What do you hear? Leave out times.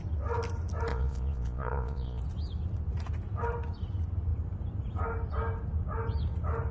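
An animal calling in short, evenly pitched calls, repeated in runs of several at a time, over a steady low hum.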